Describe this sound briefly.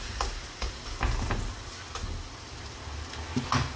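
Kitchen utensils knocking and scraping against a mixing bowl and a non-stick frying pan as vegetable fritter batter is spooned into the pan and spread out with tongs.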